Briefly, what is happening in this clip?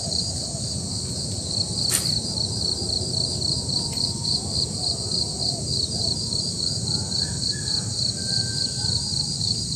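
Insects chirring steadily in a fast, high-pitched pulse.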